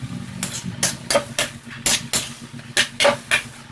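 Metal spatula knocking and scraping against a metal wok as chopped cabbage and meatloaf are stirred: a run of short, sharp clicks, about three a second.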